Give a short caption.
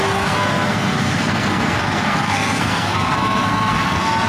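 Dump truck engines running steadily as the trucks drive across a dirt site, a continuous low rumble. Short high tones come and go over it.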